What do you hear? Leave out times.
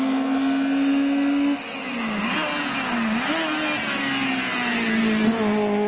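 Several rally cars at full effort on a tarmac special stage, one after another, their engines revving high and dropping back as they change gear and brake for the bends.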